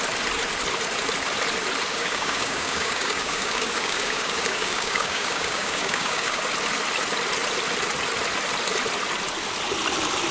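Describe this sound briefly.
Mountain stream flowing over rocks: a steady running and trickling of water.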